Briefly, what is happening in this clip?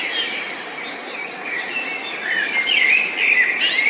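A chorus of small birds chirping and singing.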